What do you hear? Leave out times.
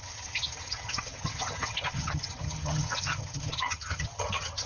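Banana-pith omelette frying in hot oil in a wok over a wood fire: a steady sizzle with scattered sharp crackles.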